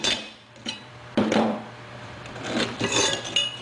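Cut steel backhoe linkage plates being handled and set down on a workbench: a handful of sharp metal clinks and clanks, with a quick cluster of them near the end.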